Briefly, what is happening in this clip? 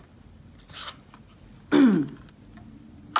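A matchbox handled with small clicks, a short falling vocal sound.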